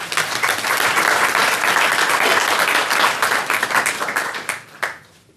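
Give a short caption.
Audience applauding.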